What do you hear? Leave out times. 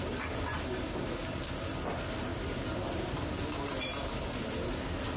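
Steady hibachi restaurant din: a low rumble and hiss with indistinct voices in the background and a few light clicks like utensils.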